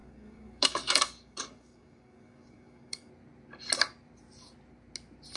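A series of sharp clicks and knocks: a quick cluster about half a second in, another about three and a half seconds in, single ones between, and a short rattle near the end.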